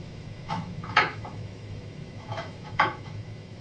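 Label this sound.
toilet seat hinge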